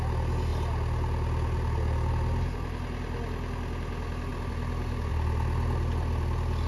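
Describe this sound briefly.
JCB 3DX backhoe loader's diesel engine running steadily as it works.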